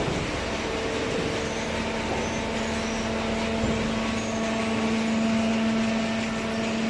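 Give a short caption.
Horizontal cardboard baler and its feed conveyor running: a steady machine hum from the electric motor and hydraulic pump, with a few held tones over a constant rushing noise.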